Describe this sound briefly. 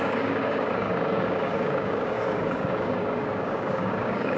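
Rescue helicopter heard as a loud, steady drone of rotor and engine that stays even throughout.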